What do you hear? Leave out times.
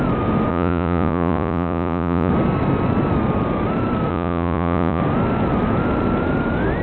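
Realacc Swallow 130 FPV racing quadcopter's motors and propellers, heard through its onboard DVR recording.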